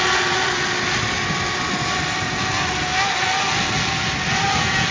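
Small quadcopter drone flying overhead: a steady propeller whine whose pitch drifts slightly as it moves, over an even hiss.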